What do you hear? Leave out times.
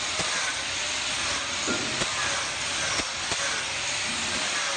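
Small hand-held grinder running against aluminium sheet, giving a steady hissing rasp. Its motor whine wavers and dips again and again as the load changes.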